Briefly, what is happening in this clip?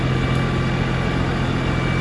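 LS XR3135 compact tractor's three-cylinder diesel engine running steadily as the tractor drives forward with its front loader.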